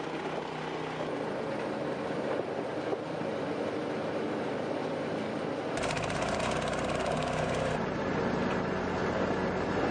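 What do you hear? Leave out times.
Small petrol engine running steadily to drive a belt conveyor, with the belt and its load of wood clattering along.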